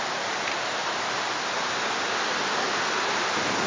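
Small waterfall spilling down a rock face into a pool, a steady even rush of falling water, with a thin steady high-pitched whine running along with it.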